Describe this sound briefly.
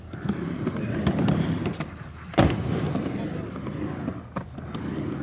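Skateboard wheels rolling and carving on a ramp.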